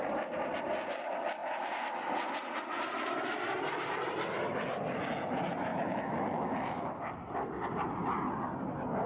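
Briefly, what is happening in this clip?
Loud, continuous engine noise from a CF-18 Hornet fighter jet's twin turbofans as it flies overhead. The tone slowly sweeps down and back up as the jet moves across the sky.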